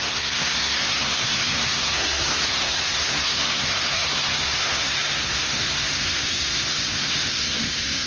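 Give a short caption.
Steady rushing hiss of falling water from a small waterfall.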